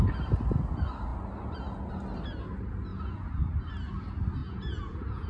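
Single-deck bus engine idling with a low rumble, while birds call over it again and again in short falling notes.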